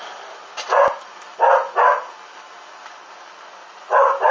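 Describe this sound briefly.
A dog barking repeatedly, in irregular runs of one to five short barks with pauses between.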